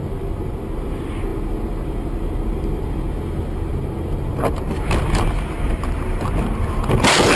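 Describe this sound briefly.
Steady low rumble of a car on the road, with a couple of small clicks.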